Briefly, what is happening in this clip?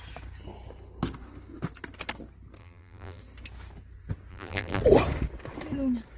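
Handling noises at a Range Rover L322's open front door: scattered clicks, knocks and rustling as someone gets into the seat.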